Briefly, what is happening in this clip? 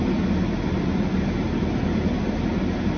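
Steady road and engine noise inside a moving car's cabin.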